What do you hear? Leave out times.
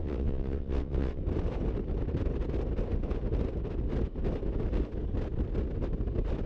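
Steady, loud wind rush on the microphone from riding a Honda ADV 150 scooter at road speed, with the scooter's running noise underneath.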